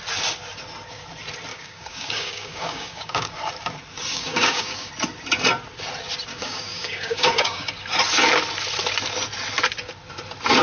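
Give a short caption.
Metal anchor strap being handled and worked around a mobile home's steel I-beam: irregular scraping, rubbing and light clinking of metal on metal.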